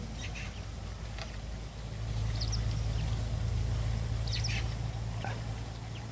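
Birds calling with short, high chirps, one every second or so, over a low, steady rumble that swells in the middle.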